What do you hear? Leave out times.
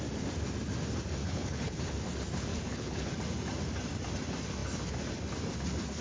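Freight train wagons rolling past at speed, a steady rumble with the wheels clattering over the rail joints.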